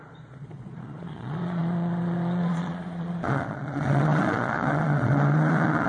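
A truck's engine running, then revving up twice as it accelerates hard over loose dirt, with a loud hiss of tyres spinning and spraying dirt.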